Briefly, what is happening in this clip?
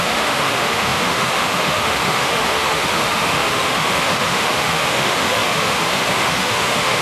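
Lake water pouring over a broad, shallow rocky overflow as whitewater: a steady, even rush.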